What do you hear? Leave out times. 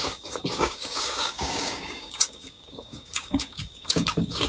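Close-miked mouth sounds of people eating rice and pork curry by hand: wet chewing and lip smacks, with scattered sharp clicks and small scrapes of fingers on steel plates.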